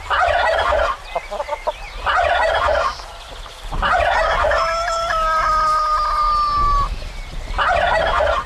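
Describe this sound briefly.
Tom turkeys gobbling again and again, each gobble a short rattling burst, about ten in all.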